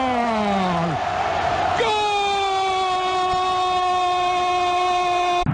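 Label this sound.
commentator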